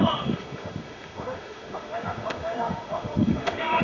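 Footballers shouting and calling to each other on the pitch during play, loudest at the start. Two sharp knocks cut through, one past the halfway point and one near the end.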